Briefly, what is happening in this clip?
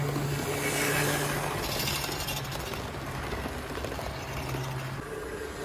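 HO-scale Athearn Blue Box F7 model diesel locomotive running on layout track.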